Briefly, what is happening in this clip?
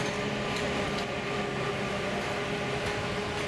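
Steady outdoor hiss.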